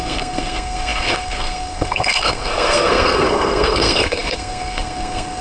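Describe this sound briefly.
Ice frozen in a plastic water bottle being scraped and bitten close to the microphone: a run of small crackling clicks.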